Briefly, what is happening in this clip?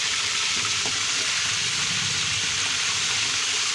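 Pieces of fish frying in hot oil in a steel wok, giving a steady sizzle.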